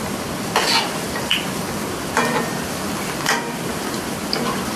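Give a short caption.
Radish balls deep-frying in hot oil in a kadai, a faint steady sizzle, with a few light clicks of a metal slotted spoon against the pan as the balls are turned.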